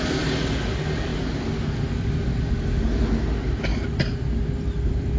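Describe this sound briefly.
Car driving along a town road in light traffic: steady engine and tyre rumble.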